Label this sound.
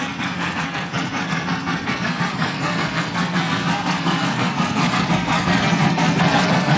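steam locomotive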